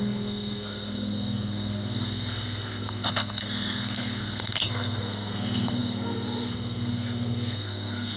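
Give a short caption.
A steady outdoor insect chorus, an unbroken high-pitched buzz, over a low steady hum. It is broken by a few sharp clicks.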